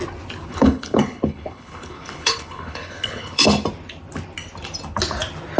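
Metal fork and spoon clinking against plates while eating, with about six short, sharp clinks at irregular intervals.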